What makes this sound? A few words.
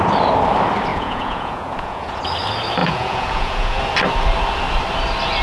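trimmer parts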